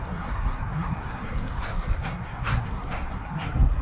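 German Shepherd panting close by, short breaths about once a second that grow clearer near the end, over a steady low rumble.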